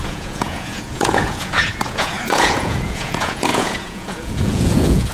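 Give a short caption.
Tennis rally on a clay court: rackets strike the ball back and forth, five sharp hits.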